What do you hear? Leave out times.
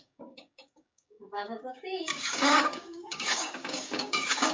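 Metal spatula scraping and knocking against a metal kadai while stirring thick coconut-paste masala. A couple of sharp knocks, a short near-quiet gap.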